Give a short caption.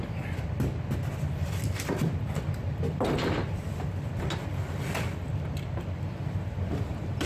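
Scattered knocks and clunks of wooden strips and a cordless drill being handled and set down on a wooden floor.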